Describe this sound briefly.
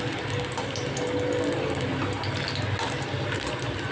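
Batter-coated green chillies (mirchi bhaji) deep-frying in an iron kadhai: a steady sizzle of hot oil with scattered pops and crackles. The gas is off, but the oil is still very hot.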